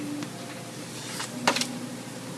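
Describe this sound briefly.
Pen writing on paper cards.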